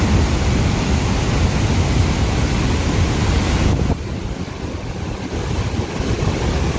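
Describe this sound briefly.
Flood water rushing down a dam spillway through its lifted crest gates and crashing into spray below.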